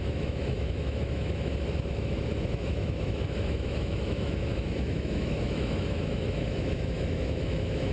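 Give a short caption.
Rotax 912 flat-four aircraft engine, fitted with an AeroInjector, running steadily in flight and heard from inside the cockpit along with the propeller and airflow.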